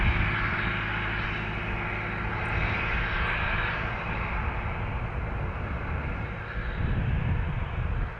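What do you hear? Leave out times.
A vehicle driving along a road.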